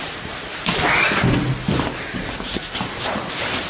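Scuffing and a few knocks from someone squeezing and climbing through a narrow gap, with the handheld camera bumping about; the sharpest knocks come about a second and one and a half seconds in.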